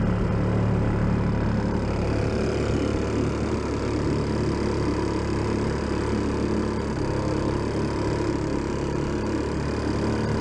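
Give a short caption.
1937 Sears Waterwitch 2.5 hp two-stroke outboard motor running steadily, pushing the boat along.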